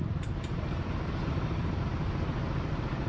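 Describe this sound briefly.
Motor vehicle engine running steadily close by with a rapid low pulsing, over street noise.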